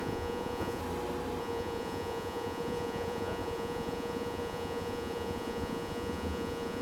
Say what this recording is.
Soundscapes > Urban
Public address system announcing arrival to Periférico Norte train station in Guadalajara, México.
soundscape, train, urban, Guadalajara, Announcement, field-recording